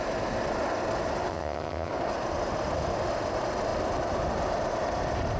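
Steady wind rush over a helmet-mounted camera at riding speed, mixed with the Honda CB500X's parallel-twin engine running at a steady cruise.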